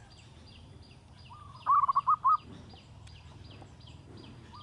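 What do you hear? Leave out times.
Female zebra dove cooing.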